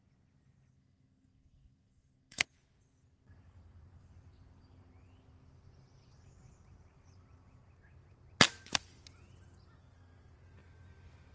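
Two shots from a .22 Benjamin Marauder semi-automatic PCP air rifle with a shrouded barrel: one sharp crack about two and a half seconds in, and another about eight and a half seconds in, followed a third of a second later by a second, quieter crack.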